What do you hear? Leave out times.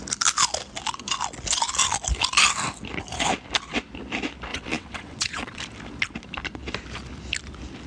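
A person crunching and chewing Korean turtle chips, a crisp corn-style snack, close to the microphone: an uneven run of sharp crunches with chewing between them.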